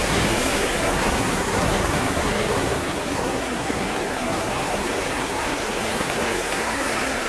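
Steady rushing noise of a ship's churning wake and wind at sea.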